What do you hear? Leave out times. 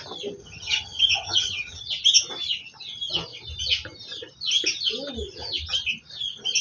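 Many birds chirping rapidly and without pause in a dense, high-pitched chorus.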